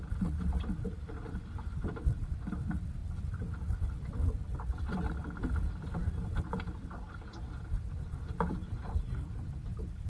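Steady low rumble of wind and water around a small boat at sea, with scattered light knocks and clicks of gear on deck.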